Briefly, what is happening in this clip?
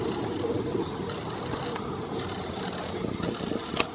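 Steel kiddie roller coaster train rolling past on its tubular track.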